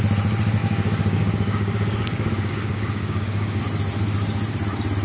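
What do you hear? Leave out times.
CC201 diesel-electric locomotive's engine running with a fast low throb.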